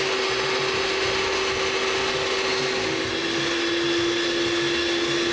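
Electric hand mixer running steadily, its twin beaters whipping cream cheese frosting in a glass bowl. The motor's tone drops slightly in pitch about three seconds in, and starts to slow at the very end.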